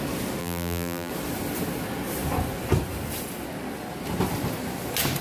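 New York City Subway J train heard from inside the car as it pulls into an elevated station: a steady rumble of wheels on the rails, with a few sharp knocks.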